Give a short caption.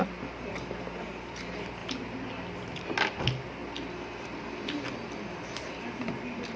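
Close-up eating sounds of a person eating rice and soy-sauce chicken by hand: scattered wet mouth smacks and chewing clicks.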